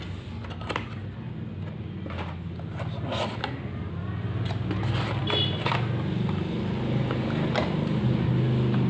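Cardboard and plastic packaging being handled as a small CPU retail box is opened and its clear plastic tray lifted out: scattered clicks and ticks, over a steady low drone that grows louder towards the end.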